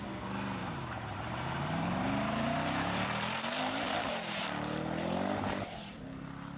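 Twin-turbo engine of a 1007 hp Ultima GTR launching from a standing start and accelerating hard. The pitch climbs and drops back at each gear change several times. Just before the end it turns quieter and steadier as the car pulls away.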